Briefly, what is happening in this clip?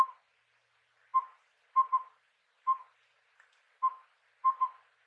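Collared owlet (collared pygmy owl) giving its whistled four-note phrase "wüp-wüwü-wüp": one mellow note, a quick pair.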